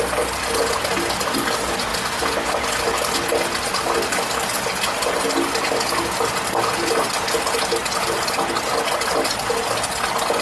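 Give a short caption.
Steady rain falling on a wet tiled roof, with water running and many small drips ticking.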